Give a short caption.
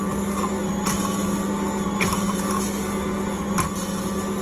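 Ankarsrum Original Assistant stand mixer running steadily, its motor turning the stainless steel bowl while the dough roller kneads pizza dough: a constant hum, with a few sharp knocks now and then.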